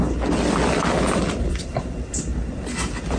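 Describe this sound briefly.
Reformed gym chalk being broken and crumbled by gloved hands into loose chalk powder: soft crunching and powdery rustling, with a few sharp snaps as blocks crack apart.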